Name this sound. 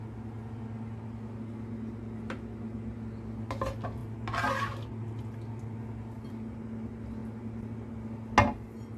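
spatula and wok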